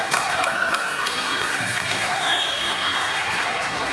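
Indoor basketball game: a basketball bouncing on the hardwood gym floor, mostly in the first second or so, with short sneaker squeaks and players' voices, echoing in the large hall.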